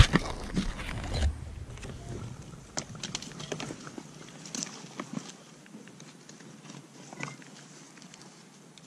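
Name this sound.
digging tool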